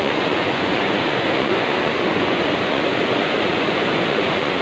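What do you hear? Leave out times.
Flood-swollen river water pouring over a concrete weir and churning into whitewater: a loud, steady rush.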